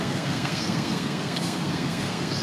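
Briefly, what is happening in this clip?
Outdoor ambience: a steady low hum under scattered short, high chirps.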